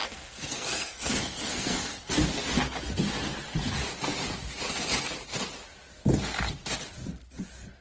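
Bubble wrap crinkling and rustling as it is pushed and tucked around a saddle inside a cardboard box, in a quick run of short crackles. A louder single thump comes about six seconds in.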